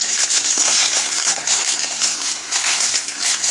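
Plastic wrapper of a packet of Jammie Dodger biscuits crinkling and crackling as it is opened and handled, in an irregular run of fine crackles.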